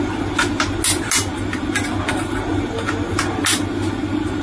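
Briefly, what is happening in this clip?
Pliers gripping and tearing the spot-welded nickel strip tabs off the cells of a DeWalt power-tool battery pack: many irregular sharp clicks and snaps over a steady low hum.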